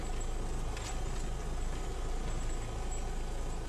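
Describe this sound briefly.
Kverneland mounted plough being drawn through stony ground behind a steadily running tractor engine.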